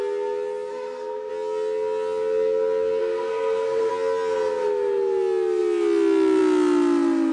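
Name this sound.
tornado siren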